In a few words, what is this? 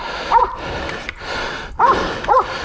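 dog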